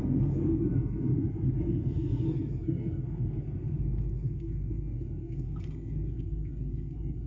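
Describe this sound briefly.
Steady low rumble of an airliner cabin in flight, engine and airflow noise heard from a window seat beside the wing, slowly getting quieter.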